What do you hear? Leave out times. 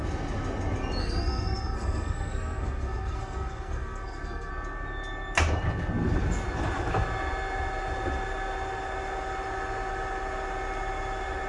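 Glasgow Subway car standing at a platform, its equipment giving a steady hum with a faint whine.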